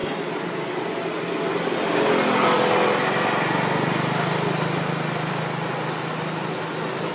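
A motor vehicle engine going by over a steady background hiss, growing louder about two to three seconds in and leaving a low steady hum.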